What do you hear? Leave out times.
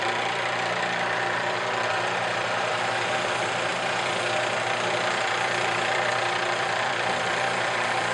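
Belt sander mounted upside down, its motor and belt running steadily, while the edge of a shoe sole is sanded down against the moving belt.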